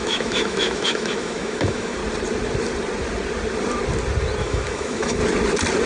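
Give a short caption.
Honeybees humming steadily around an opened hive.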